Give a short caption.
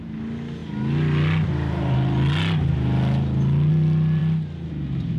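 Ultra4 off-road race car's engine revving hard through a dirt track, its pitch climbing and dropping repeatedly as the throttle is worked on and off.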